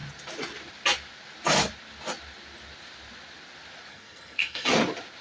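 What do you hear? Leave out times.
A shovel scraping and scooping soil, with the loads dropped into a wheelbarrow.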